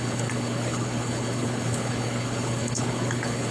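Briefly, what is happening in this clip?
A handful of scattered computer mouse and keyboard clicks, spaced irregularly, over a steady low hum.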